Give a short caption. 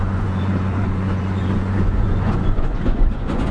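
Crawler bulldozer (Komatsu D58E) working under load: a steady low diesel drone that dips and changes pitch several times as the machine pushes and reverses, over the rattle and clank of steel tracks.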